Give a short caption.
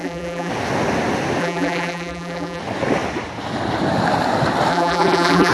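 Small waves breaking and washing up a sandy beach.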